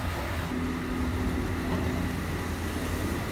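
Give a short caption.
Chairlift running.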